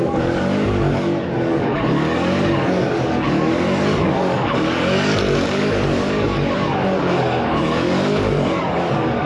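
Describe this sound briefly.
Car engine revving hard while its tyres squeal continuously, spinning donuts with heavy tyre smoke.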